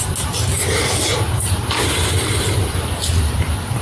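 A person biting and chewing food, with faint mouth smacks and clicks, over a steady low hum.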